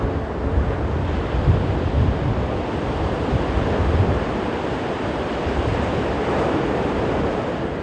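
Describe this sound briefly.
Ocean surf breaking and washing up a sandy beach in a steady roar of noise.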